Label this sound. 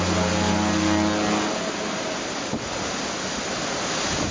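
ship horn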